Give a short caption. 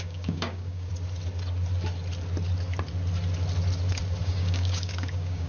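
A steady low hum with scattered light knocks, taps and wet slaps over it, from a knife and hands working a raw octopus on a plastic cutting board.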